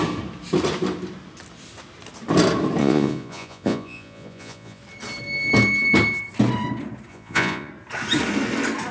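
Steel LPG cylinders being unloaded from a delivery truck and rolled on pavement: a series of scrapes and clanks of metal, with a brief metallic ring about five and a half seconds in.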